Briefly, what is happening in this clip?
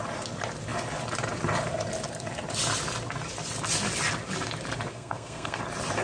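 Spatula stirring pork and thawing pork blood in a hot, steaming metal pot, with scrapes and small knocks against the pot and a few louder swishes of scraping.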